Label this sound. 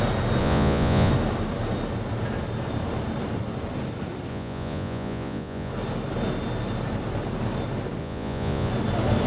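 tugboat engine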